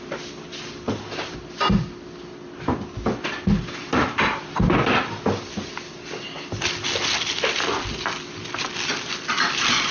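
A few separate knocks and thumps on a table, the loudest about five seconds in, then the crinkling of a clear plastic zip-top bag being handled near the end.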